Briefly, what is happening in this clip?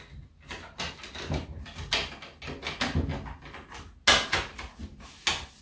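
Hands handling a Husqvarna chainsaw's plastic housing and a black cable around its exposed flywheel: a run of irregular small clicks, rustles and light plastic knocks.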